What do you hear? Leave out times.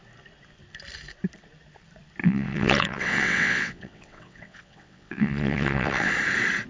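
Scuba diver breathing through a regulator underwater.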